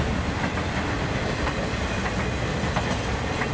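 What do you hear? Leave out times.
CSX intermodal freight train's cars, loaded with trailers and containers, rolling past close by: a loud, steady rumble of wheels on rail.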